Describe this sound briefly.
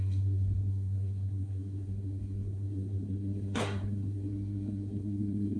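N scale Union Pacific GTEL 4500 turbine models' sound decoders starting up: a steady low hum.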